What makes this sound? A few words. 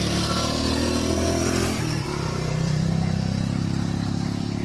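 motorcycle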